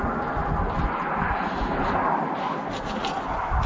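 Wind buffeting the microphone, easing off in the middle, with a few brief faint scrapes in the last second or so.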